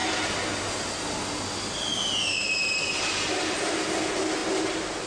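Laser cutting machine cutting steel plate amid workshop machinery noise: a steady hum and hiss, with a squealing tone that falls in pitch for about a second near the middle.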